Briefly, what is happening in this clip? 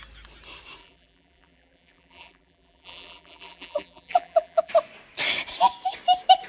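A person laughing in rapid rhythmic bursts.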